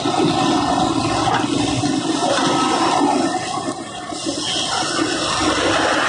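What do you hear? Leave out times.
Steady sizzling of round patties frying in shallow oil on a large flat iron griddle.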